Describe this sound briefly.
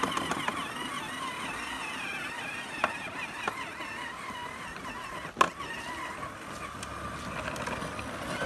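Battery-powered kids' ride-on toy ATV driving: its electric drive motor and gearbox give a steady whine that wavers in pitch, with crackling from the hard plastic wheels rolling over asphalt.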